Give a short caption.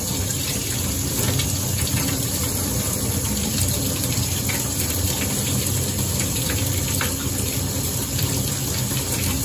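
Kitchen tap running into a stainless steel sink, the stream falling over hands and fish roe being rinsed under it.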